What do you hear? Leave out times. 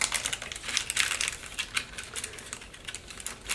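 Rapid, irregular clicking and rattling of small hard items being rummaged through in a plastic craft-supply box.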